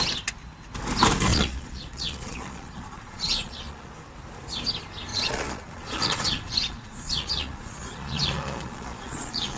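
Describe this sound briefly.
Small birds chirping throughout, while the electric motor and gears of a radio-controlled Land Rover Defender model whir in spells as it crawls over rough garden ground. There are a few knocks and scrapes.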